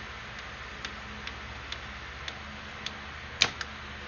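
Ratchet wrench clicking in short, uneven runs as a bolt at the AC compressor line fitting is worked loose, with one sharper metal click about three and a half seconds in. A steady low hum runs underneath.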